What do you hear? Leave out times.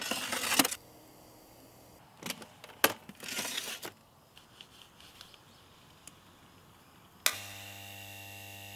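Metal sheet pans clattering and scraping in several short bursts as they are set down and slid into a portable oven.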